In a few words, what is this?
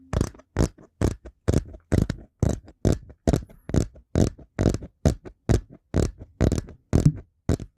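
tapping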